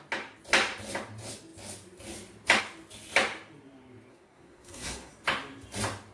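Kitchen knife chopping onion on a wooden cutting board: a run of sharp, irregular knocks, about two a second, with a pause of a second or so past the middle.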